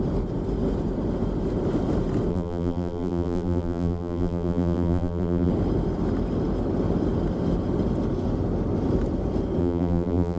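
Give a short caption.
Four-wheel drive travelling on a dirt road: steady engine and tyre rumble, heard from inside the vehicle.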